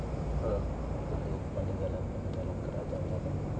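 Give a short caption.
A steady low rumble of background noise, with men's voices talking quietly over it in short, broken snatches.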